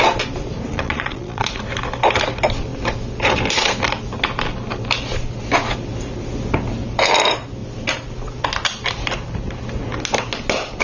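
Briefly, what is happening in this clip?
Plastic Lego bricks clicking and clattering as they are handled and pressed onto a baseplate: a string of small sharp clicks.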